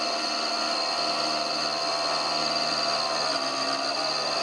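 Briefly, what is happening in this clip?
Home-made tool post grinder, belt-driven by a sewing machine motor, running with a steady whine as its wheel grinds the 60-degree point of a steel dead center turning in a mini lathe.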